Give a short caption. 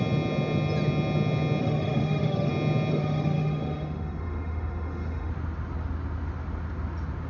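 Jet airliner engines heard from inside the cabin during the climb after takeoff: a loud, steady engine sound with a whine of several steady high tones over a strong low hum.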